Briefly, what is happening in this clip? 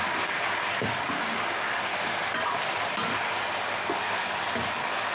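Raw chicken pieces sizzling in hot oil with fried onions and ginger-garlic paste in a kadhai, a steady hiss, while a metal ladle stirs them.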